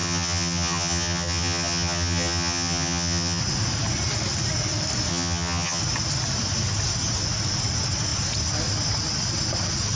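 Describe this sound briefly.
Steady high-pitched drone of insects.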